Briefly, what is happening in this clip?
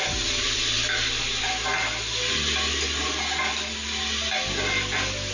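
Long metal spoon stirring chopped bottle gourd (lauki) in an open pressure cooker, with scattered clinks and scrapes against the pot wall over a steady sizzle of frying.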